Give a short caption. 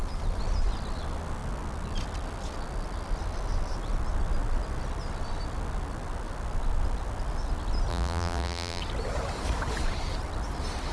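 River water flowing and sloshing around an angler's legs as he wades, with a steady low rumble.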